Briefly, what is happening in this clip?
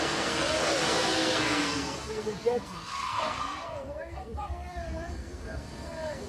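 Street traffic.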